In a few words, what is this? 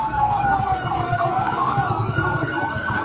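siren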